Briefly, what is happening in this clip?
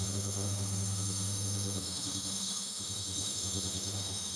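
Ultrasonic cleaning tank with a 72 kHz, 300 W transducer running under water: a steady electrical buzzing hum with a high-pitched hiss and whine above it, unchanging throughout.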